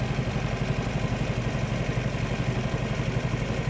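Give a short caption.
A small boat's motor running steadily at an even speed, with a constant low hum heard from aboard the boat.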